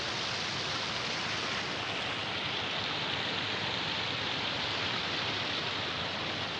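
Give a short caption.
Canal water pouring over a low concrete weir, heard close up as a steady rushing and splashing.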